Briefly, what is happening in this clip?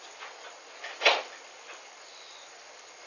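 Steady outdoor background hiss.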